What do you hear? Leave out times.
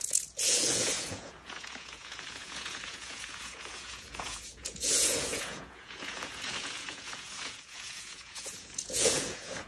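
Dyed gym chalk powder and crumbled pasted chalk being crushed and swept by hand: a soft, gritty crunching and rustling.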